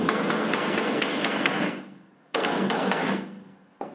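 Hammer striking the aluminium seat box panel of a Land Rover Defender in quick blows, about five a second, with a metallic ring. A run of about two seconds, then a short pause, a shorter run, and a couple of last blows near the end, knocking the panel loose from its drilled-out pop rivets.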